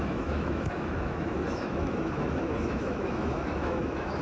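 R46 subway car running at speed on elevated track, heard from inside the car: a steady rumble of wheels and motors, with one sharp click about a second in.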